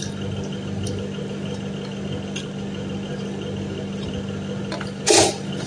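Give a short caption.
A person eating pizza: faint chewing and mouth sounds over a steady low hum.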